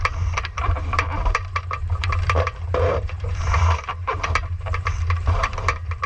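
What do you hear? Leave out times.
Wind buffeting the onboard camera's microphone on a Laser Vago racing dinghy sailing hard in rough, gusty conditions, a steady low rumble mixed with water rushing along the hull. Constant rattling and knocking from the boat's fittings and rigging as it bounces through the chop.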